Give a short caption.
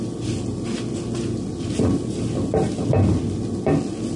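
Wooden spatula scraping and knocking against a frying pan at irregular moments while scrambled egg is stirred and pushed around, with a faint sizzle underneath.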